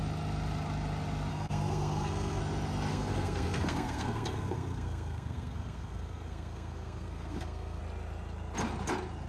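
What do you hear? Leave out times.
Huskee riding lawn mower's engine running.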